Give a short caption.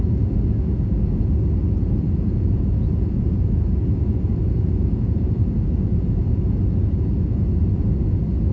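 Steady low cabin drone inside an Airbus A320-232 in flight, the mix of its IAE V2500 turbofan engines and airflow over the fuselage, heard at a window seat, during the approach to landing. It holds even throughout, with a few faint steady whines above the rumble.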